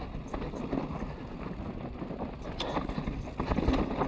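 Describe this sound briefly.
Yeti SB150 full-suspension mountain bike descending dry dirt singletrack: a steady rush of tyre and trail noise, broken by frequent sharp clatters and knocks as the bike rattles over rocks and bumps, with wind on the microphone.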